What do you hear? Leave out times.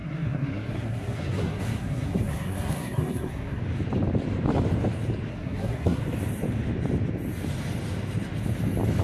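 Double-stack intermodal freight train rolling past: a steady rumble of steel wheels on rail.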